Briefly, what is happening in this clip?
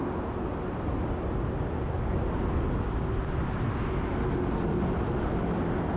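Road traffic: motor vehicle engines running and passing close by over a steady rush of road noise.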